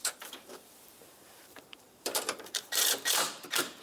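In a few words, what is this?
impact driver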